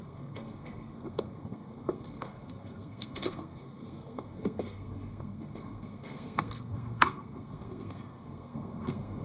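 Scattered light clicks and taps as a handbag's gold metal strap clasp and leather crossbody strap are handled, with the sharpest clicks about three and a half seconds in and again about seven seconds in.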